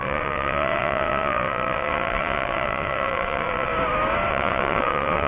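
DJI FPV drone's motors and propellers whining in flight, heard from the drone's own microphone. The pitch wavers up and down with throttle, dipping briefly just after the start and sinking near the end, over a steady rush of noise.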